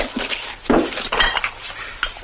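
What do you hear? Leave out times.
Oysters in their shells being stuffed into a raw turkey, in four bursts of clicking and clatter.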